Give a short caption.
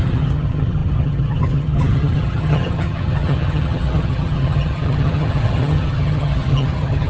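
Car driving: a steady low engine and road rumble.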